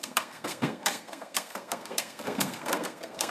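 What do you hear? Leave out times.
Knives chopping young green coconuts.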